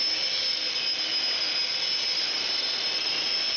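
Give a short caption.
Motor and propeller of a small radio-controlled aerobatic model plane hovering nose-up. It gives a steady high-pitched whine that dips and rises slightly in pitch with the throttle.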